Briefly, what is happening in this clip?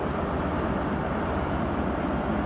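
High Speed Train with Class 43 diesel power cars moving along the platform, engines running loud over the rumble of coach wheels on the rails.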